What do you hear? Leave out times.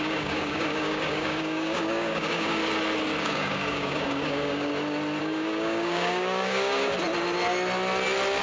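Porsche 911 GT3 Cup race car's flat-six engine at racing speed: its pitch sweeps up under acceleration and drops with each upshift, and it falls away and climbs again through a corner.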